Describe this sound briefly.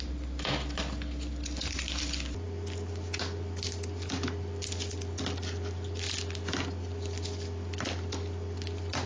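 Foil cat food pouches crinkling as they are handled and set upright in a clear plastic storage box, with many small irregular crinkles and light taps against the plastic.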